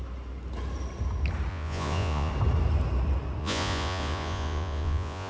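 Badminton rally on an indoor court: a few short shoe squeaks and racket-on-shuttlecock hits, one sharp hit about three and a half seconds in, over a steady low rumble and rushing noise.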